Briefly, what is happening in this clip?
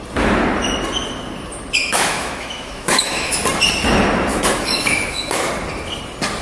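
Badminton play in an echoing hall: sharp racket hits on the shuttlecock again and again, with shoes squeaking on the court floor between them.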